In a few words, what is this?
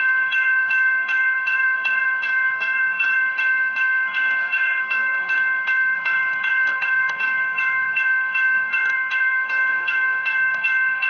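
crossing bell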